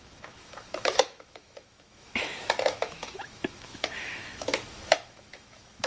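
Plastic blocks knocking and rattling against a plastic shape-sorter bucket as it is handled and tipped over. The sound is a string of sharp clatters, with a denser burst about two seconds in.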